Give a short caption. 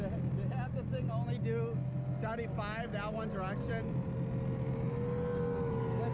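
Supercharged Sea-Doo RXT-X 300 jet ski running at speed, its engine a steady low drone under rushing water and wind.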